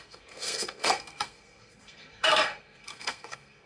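Foil booster packs being handled: a few short crinkles and rustles, with a sharp click about a second in.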